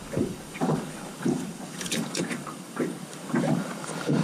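Handling noises as a crappie is worked out of a mesh landing net on the boat deck: irregular light knocks and rustles, with three sharp clicks in quick succession about two seconds in.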